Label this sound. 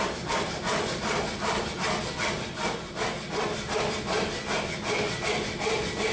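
hand saw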